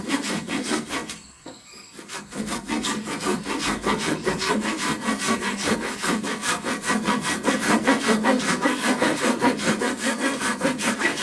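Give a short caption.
Folding pruning saw cutting through a wooden beam by hand in quick, rhythmic back-and-forth strokes.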